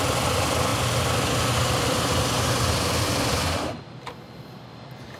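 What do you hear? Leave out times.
Hybrid floor buffer with a Hydro Sand multi-drive plate and 40-grit sandpaper, sanding a cupped hickory floor panel: a steady motor hum under a gritty sanding hiss.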